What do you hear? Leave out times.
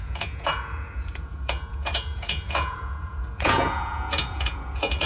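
Hand-operated press slowly forcing a steel pusher tool onto a new wrist-pin bushing in a Cummins 4BT connecting rod: irregular sharp metallic ticks and clicks, each with a short ring, as the bushing creaks into the tapered bore.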